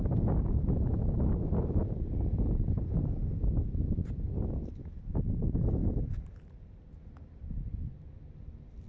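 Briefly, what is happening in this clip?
Wind buffeting the microphone in strong gusts.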